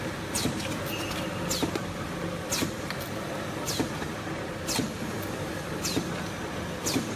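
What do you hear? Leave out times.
Popcorn canning line running.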